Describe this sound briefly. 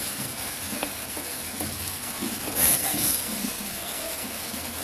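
Handling noises from a blow-off valve being assembled by hand.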